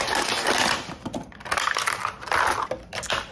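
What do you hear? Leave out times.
A small cardboard blind box being torn open by hand: its flaps crackle and rip in a dense run of clicks and crinkles.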